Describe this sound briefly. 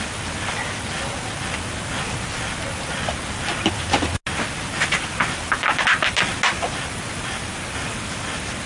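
Scattered crinkles and clicks of plastic being handled while tomato seedlings are planted.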